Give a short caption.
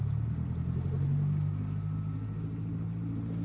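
Boat motor running under power.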